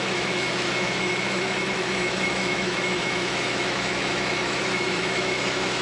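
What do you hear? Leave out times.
Woodland Mills HM126 portable bandsaw mill running steadily under power, its gas engine held at a constant speed while the band blade is pushed slowly along through a log.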